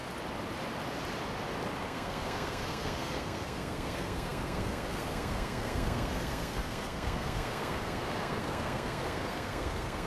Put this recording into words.
In the beach, Sound of the waves, Zoom H2n MS +XY